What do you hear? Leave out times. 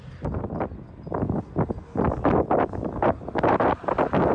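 Car engine drone from cars running on a track, heard from trackside.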